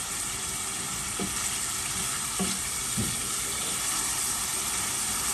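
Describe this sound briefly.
Diced chicken and onion frying in oil in a stainless steel pan, a steady sizzle, stirred with a spatula. The chicken is at the stage of just turning white.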